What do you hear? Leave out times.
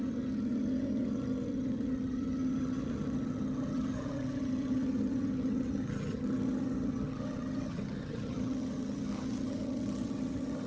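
Kawasaki KFX 700 V-Force quad's V-twin engine running steadily on the move, its pitch dipping and rising a few times as the throttle eases off and opens again.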